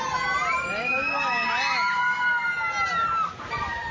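Many riders on a spinning chair-swing ride screaming and shouting together: overlapping long, wavering, high-pitched cries.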